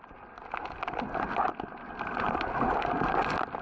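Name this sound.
underwater ambience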